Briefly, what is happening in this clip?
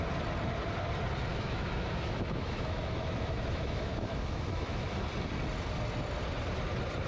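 Go-kart engine running at part throttle with low wind and rumble noise on the onboard microphone.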